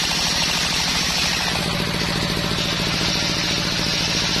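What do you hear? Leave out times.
Large belt-driven table circular saw ripping a teak plank lengthwise: the drive hums steadily while the blade's cutting noise swells and eases several times as the plank is pushed through.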